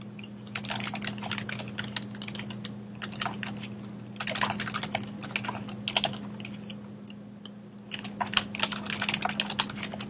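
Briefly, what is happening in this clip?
Typing on a computer keyboard: bursts of rapid keystrokes with short pauses between them.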